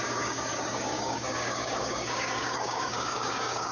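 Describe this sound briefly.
Hypertherm 65XP plasma cutter's torch cutting steel sheet on a CNC table: a steady loud hiss of the air-plasma arc.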